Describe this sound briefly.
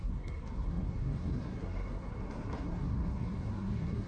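Steady street rumble with a vehicle's reversing alarm.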